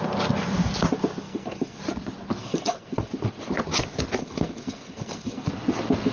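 Box cutter slitting the packing tape on a corrugated cardboard carton, then the flaps pulled open: an irregular run of scratchy scrapes, clicks and cardboard knocks.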